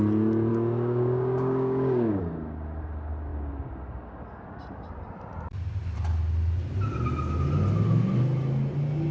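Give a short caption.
A 2017 Chevy Silverado's 4.3L V6 runs through a custom side-exit exhaust.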